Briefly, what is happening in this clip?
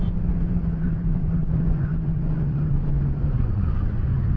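Motorcycle engine running under way, heard from the rider's own bike.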